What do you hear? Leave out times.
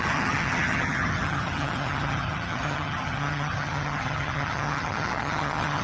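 Road traffic running steadily on the adjacent road.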